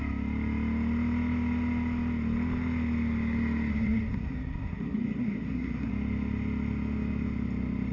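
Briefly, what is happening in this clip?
ATV engine running under changing throttle on a rough trail, its pitch easing off and climbing again several times as the rider lets off and gets back on the gas.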